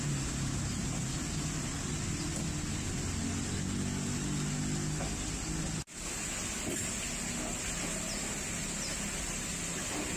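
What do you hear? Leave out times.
Shop room ambience: a steady hiss with a constant high whine.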